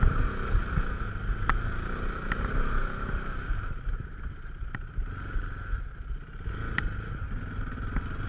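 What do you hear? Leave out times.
Motorcycle engine running as it is ridden slowly over rough sand and dirt, the revs rising and falling with the throttle. Wind rushes over the helmet-mounted camera, and sharp knocks come from the bike jolting over the bumps.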